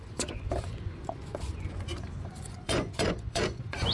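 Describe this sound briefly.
Food-prep knocks and clicks: a knife striking a wooden cutting board and clinks of metal pots and lids, in several short runs.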